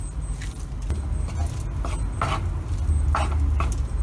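A wooden spatula stirring cooked rice in a nonstick pot, with a few sharp knocks of the spatula against the pot, two of them louder past the middle, over a low steady hum.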